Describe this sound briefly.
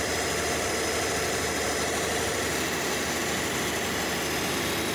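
Large Cummins diesel generator engine running loud and steady.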